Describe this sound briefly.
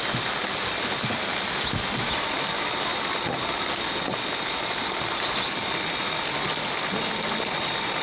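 A steady, dense chorus of insects, a continuous rasping buzz with several high held tones, dotted with scattered clicks.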